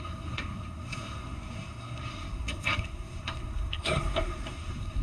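Scattered metallic clicks of a breaker bar and 15 mm socket working the front differential cover bolts, loosened by hand because they are on tight, with one sharp ringing metal clink about four seconds in.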